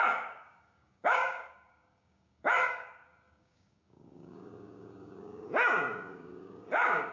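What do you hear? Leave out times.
Australian Shepherd puppy barking at its own reflection in a mirror: about fifteen sharp single barks at irregular intervals.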